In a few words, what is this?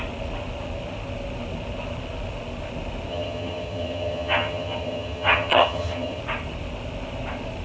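room tone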